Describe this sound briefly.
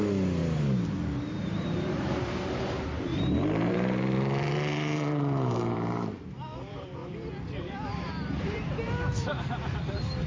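Performance car engines revved hard again and again, their pitch sweeping up and down over a loud rushing noise.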